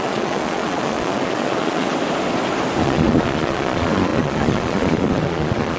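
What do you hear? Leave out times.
Steam jetting out of volcanic fumaroles in a steady, loud hissing rush.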